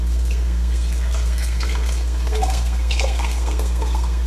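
Butter sauce pouring from a wok into a glass measuring cup, trickling and dripping in faint small spatters, over a steady low hum.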